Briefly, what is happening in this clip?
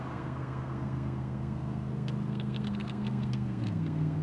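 Road vehicles passing by on the street beside the tracks.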